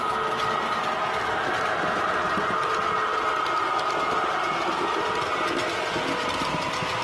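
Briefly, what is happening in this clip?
H0-scale model electric train running along the layout track: a steady whine from the locomotive's motor with rolling noise from the wheels on the rails.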